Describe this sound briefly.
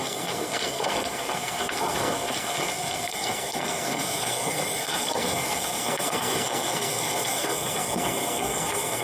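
Small narrow-gauge steam locomotive moving slowly forward, faint: a steady hiss of steam with many irregular light clicks and clanks.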